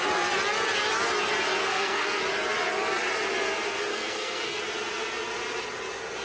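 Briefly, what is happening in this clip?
A field of 600cc micro sprint cars racing, their motorcycle engines running at high revs with several overlapping pitches rising and falling.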